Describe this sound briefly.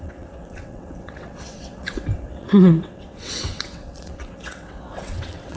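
Close-up chewing and biting of crispy fried chicken, with scattered crisp crunches and mouth sounds.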